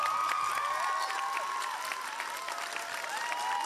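A crowd of children cheering and shouting with long high "woo" calls, over clapping. It starts suddenly and swells again about three seconds in.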